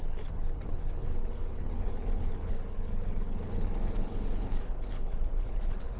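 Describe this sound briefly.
Motorhome engine and road noise heard inside the cab: a steady low rumble, with the engine note rising and falling.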